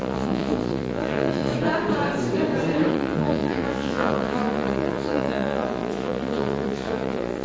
hannover, museum august kestner, museum night
atmosphere at the august kestner museum at the open public museum night 2010 - a walk thru the floors
soundmap d - social ambiences and topographic field recordings
Hanover, Germany